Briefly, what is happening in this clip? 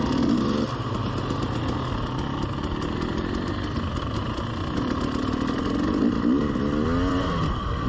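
300cc two-stroke enduro dirt bike engine under way, revving up and falling back again and again as it is ridden over a dirt trail.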